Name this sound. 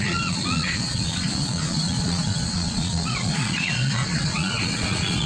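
insects and birds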